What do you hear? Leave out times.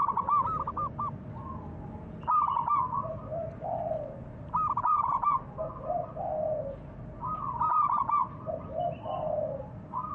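Zebra dove (perkutut) cooing.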